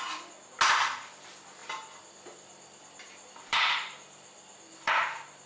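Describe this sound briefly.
Kitchen knife chopping on a wooden cutting board: five loud, irregularly spaced chops, each dying away briefly, with a couple of lighter taps between them.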